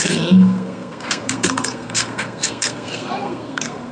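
Computer keyboard being typed on: an irregular run of separate key clicks.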